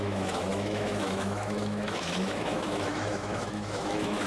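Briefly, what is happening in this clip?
RYOBI 40V HP Whisper Series cordless mower's brushless motor and 21-inch blade running under heavy load as it is pushed in all-wheel drive through tall weeds and brush; the motor's pitch sags again and again as it bites into thick growth and recovers each time.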